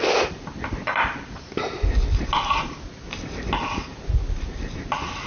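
Light kitchen handling: scattered clinks and knocks of dishes and utensils being moved about, with a couple of dull thuds.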